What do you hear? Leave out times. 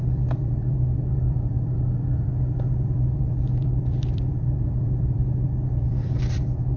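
A steady low hum, with a few faint short clicks scattered through it.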